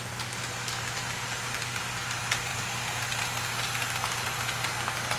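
HO scale Proto 2000 GP30 model locomotive and its freight cars rolling along the track: a faint, steady hiss of motor and wheels with scattered small clicks, a little louder as the locomotive passes close in the middle.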